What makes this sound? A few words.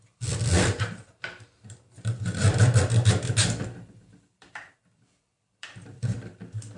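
timing belt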